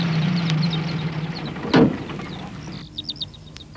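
A van engine running steadily and sagging slightly in pitch as it slows, then dropping away about three seconds in as the van stops, with small birds chirping throughout and a short cluster of chirps near the end. A short sharp falling swish about two seconds in is the loudest sound.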